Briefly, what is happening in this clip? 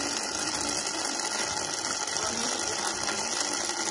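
Mini protein skimmer running on a saltwater aquarium: a steady hiss of its pump and fine air bubbles churning the water.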